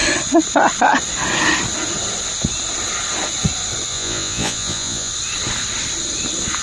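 Steady, high-pitched insect chorus from crickets and similar insects. There are a few brief louder sounds in the first second or so.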